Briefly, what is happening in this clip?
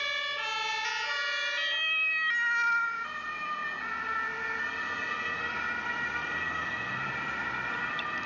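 German two-tone emergency-vehicle siren (Martinshorn) of an ambulance, alternating steadily between a high and a low tone.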